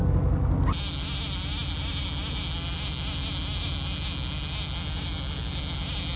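Steady low hum of the boat's engine while trolling, then, after an abrupt change about a second in, a steady high-pitched buzzing hum over a hiss.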